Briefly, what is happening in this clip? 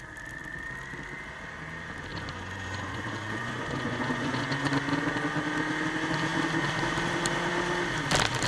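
Motorcycle engine pulling up through the gears.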